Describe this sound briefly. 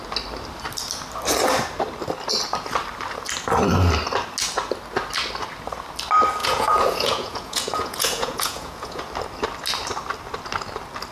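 Close-miked eating: chewing and biting food, with frequent sharp clicks of chopsticks and a spoon against bowls and dishes.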